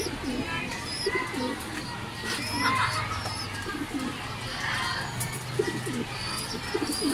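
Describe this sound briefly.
Several domestic racing pigeons cooing over and over in their loft cages, with short high chirps from other birds.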